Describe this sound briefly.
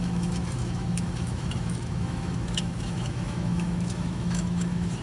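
Coins clinking in the metal payout tray of a laundromat change machine as a hand scoops them out, many small metallic clinks over a steady low machine hum.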